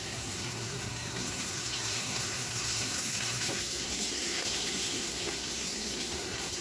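Whole flour-dredged tilapia frying in hot oil in a pan: a steady sizzle with scattered pops and crackles. About halfway through, a steady low hum joins in.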